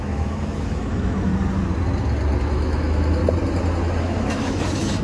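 Steady rumble and hiss of road traffic, with a brief brighter hiss near the end.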